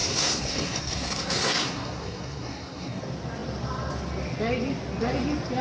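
A plastic-wrapped case of bottled water is handled and dropped into a shopping cart, with one loud thump about one and a half seconds in.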